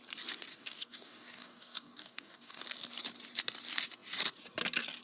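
Reese's Peanut Butter Cup wrapper being torn open and crinkled: a run of irregular crackles and rustles that stops shortly before the end.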